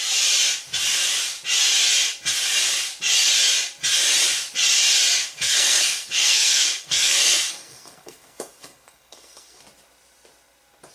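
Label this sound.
hand pump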